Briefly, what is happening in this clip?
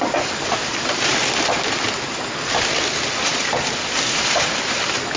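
Scattered sharp clicks and knocks with bursts of rustling, over a steady high hiss of outdoor background.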